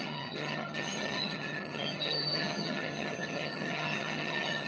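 CASE CX330 tracked excavator travelling, its steel tracks squealing and clanking over the steady running of the diesel engine. Short high squeals come again and again.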